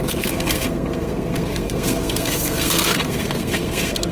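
Paper fast-food sandwich wrapper crinkling and rustling in uneven spells as it is folded back from the sandwich.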